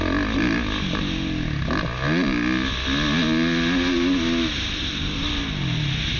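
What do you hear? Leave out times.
Kawasaki KX450F's single-cylinder four-stroke engine revving hard and easing off again and again as the rider works the throttle around a dirt motocross track, its pitch climbing and dropping in repeated sweeps. Heard from a helmet-mounted camera.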